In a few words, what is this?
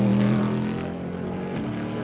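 race car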